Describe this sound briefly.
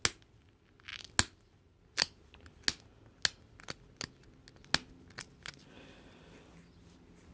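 Flint drill bit being pressure-flaked on a leather palm pad.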